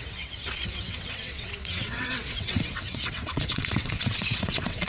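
Hoofbeats of a horse galloping toward the microphone on dry, loose ground, growing louder from about three seconds in as the horse nears.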